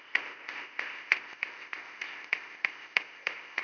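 A single person's hand claps close to the microphone, sharp and evenly paced at about three a second, over a softer wash of audience applause.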